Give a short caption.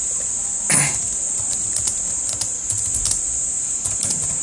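Computer keyboard being typed on in scattered keystrokes.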